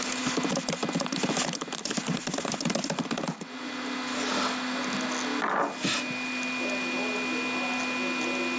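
A rapid, irregular run of sharp clicks for about three and a half seconds, then a single louder knock about five and a half seconds in, over a steady low electrical hum.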